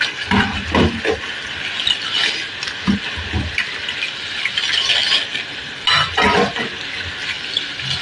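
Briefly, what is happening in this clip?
Boondi (gram-flour droplets) deep-frying in oil in a karahi: a faint steady sizzle, with a few clinks and scrapes as a perforated metal spoon stirs them against the pan.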